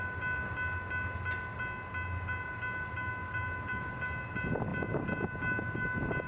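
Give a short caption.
Freight cars (tank cars, a hopper and boxcars) rolling past at close range.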